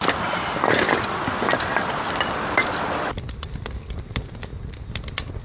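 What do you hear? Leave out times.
Wood fire crackling with irregular sharp pops and snaps, the firewood damp.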